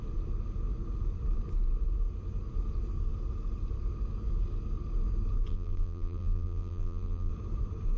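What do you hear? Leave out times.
Wind rumbling over the microphone of a camera riding along on a moving bicycle, a steady low rumble with a faint steady tone above it.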